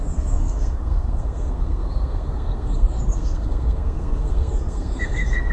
Panketal, Berlin, Deutschland - suburb nature ambience
between Berlin Buch and Panketal, suburb morning ambience, at river Panke. Drone of distant traffic, trains, call of a green woodpecker (Picus viridis), some tits (Kohlmeise), green finchs (Grünfink) and others
(Sony PCM D50, DPA4060)
Berlin, Germany, 14 February, ~08:00